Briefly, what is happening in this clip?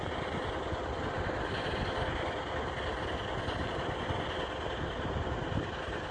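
Diesel locomotive engine running steadily, with a constant low rumble and a thin steady hum.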